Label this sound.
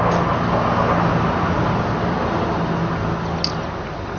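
horse hooves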